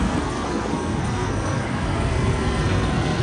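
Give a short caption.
Street traffic: a city bus's engine rumbles close by amid passing cars and tyre noise.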